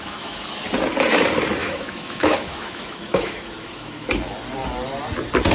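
Robot vacuums running with a steady hum, broken by a brief hissing rustle and several sharp knocks as feet cross dry rice grains scattered on a hard floor.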